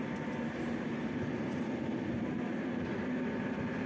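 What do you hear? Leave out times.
Metro train running, its motors whining over the rumble of the wheels. The whine sinks slowly in pitch.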